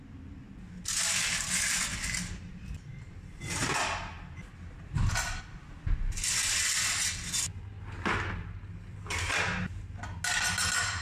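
Ruble coins jingling and clattering against steel coin trays of mechanical candy vending machines as they are scooped out, in about seven bursts. The longest run about a second and a half each, near the start, in the middle and near the end.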